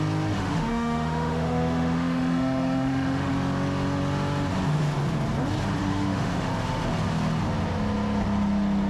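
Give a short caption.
Classic saloon race car's engine at racing speed.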